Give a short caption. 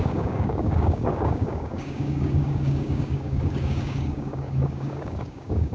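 Wind buffeting the microphone and sea water rushing and slapping around a rigid inflatable boat under way on choppy water.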